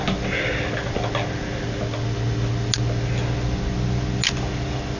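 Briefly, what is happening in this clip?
Four single computer mouse clicks, sharp and short.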